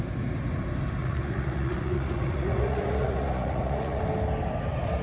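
Four-engined Airbus A380's jet engines running as the airliner taxis close by: a steady rumble with a thin whine that rises slightly and grows louder about halfway through.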